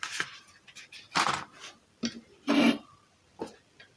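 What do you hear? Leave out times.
Hand work with small metal parts on a workbench.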